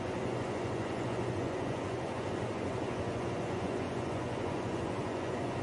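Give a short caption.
Cabin noise of a single-engine piston light aircraft on approach to land: steady engine and propeller drone with rushing airflow.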